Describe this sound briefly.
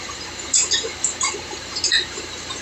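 People eating pizza and French fries: quiet chewing with sharp mouth clicks and smacks, about seven of them scattered through.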